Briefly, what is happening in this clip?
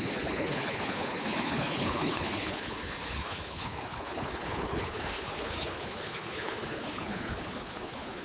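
Small surf breaking and washing up on a sandy beach, with wind on the microphone.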